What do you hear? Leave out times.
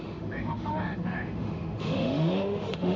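Dodge Charger SRT8's Hemi V8 held on a two-step launch limiter: a few separate revs.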